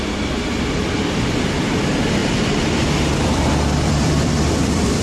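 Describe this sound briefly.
KTM Intercity diesel multiple unit moving past along the platform: a steady rumble of diesel engine and wheels on rail.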